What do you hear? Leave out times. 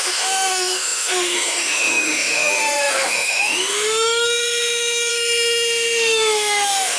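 Small handheld rotary tool with a cut-off disc cutting into the plastic housing of a refrigerator water filter along its seam.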